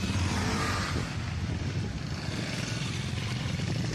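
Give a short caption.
Motorcycle engine idling close by, a steady low throbbing.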